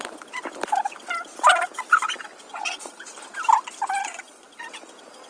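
Notebook pages and paper sheets being handled and flipped: scattered rustles and light clicks, mixed with several short, high-pitched squeaky sounds between about a half and four and a half seconds in.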